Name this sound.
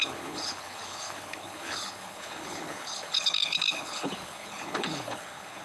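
bird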